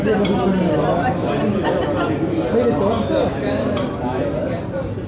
Gäste unterhalten sich, Teller klappern, Kellner servieren Essen und Getränke |
conversations among guests, dinnerware rattle, waiter serving food and drinks
Deutschland, European Union